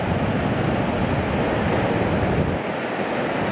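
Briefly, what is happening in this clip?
Ocean surf: heavy waves breaking and washing through, with wind buffeting the microphone in low rumbles. The sound changes abruptly several times.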